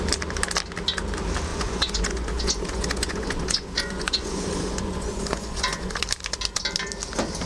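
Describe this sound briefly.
Paprika spice sachet crinkling and being tapped as the powder is shaken out of it: a quick, irregular run of small clicks and rustles over a low steady rumble.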